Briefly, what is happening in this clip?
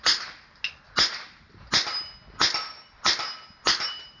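Kalashnikov USA KP9 9mm semi-automatic pistol firing.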